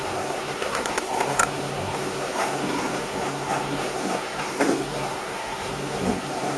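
Scottish terrier's claws pattering and clicking on a wooden floor as it runs about, a few scattered ticks over a steady hiss. A thin steady hum stops about halfway through.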